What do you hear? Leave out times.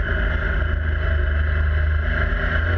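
Yamaha YXZ1000R SS side-by-side's three-cylinder engine running steadily under way, heard from inside the cab, its pitch drifting gently up and down with the throttle.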